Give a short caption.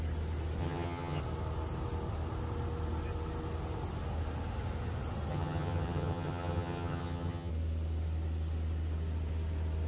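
Cessna 170B's six-cylinder Continental engine and propeller droning steadily in flight, heard from inside the cabin.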